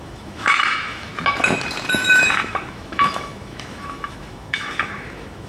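Metal clinks and clanks as the Land Rover Discovery 3's spare-wheel winch and its steel cable are handled and set down on a concrete floor. A cluster of sharp, ringing clinks comes about a half to two seconds in, followed by a few lighter ones.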